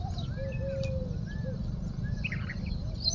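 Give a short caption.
Wild birds calling.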